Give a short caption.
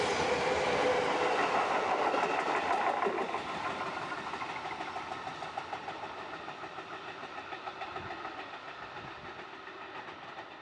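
JR 205 series 5000-subseries electric train pulling out and accelerating past: the VVVF inverter traction motors whine in rising tones over the clatter of wheels on rail joints.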